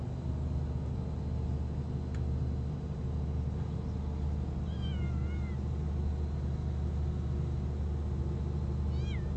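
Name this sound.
cat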